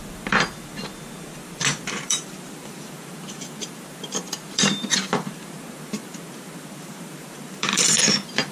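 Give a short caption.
Small steel parts clinking and tapping as they are handled and set down on a workbench: a few separate sharp clinks.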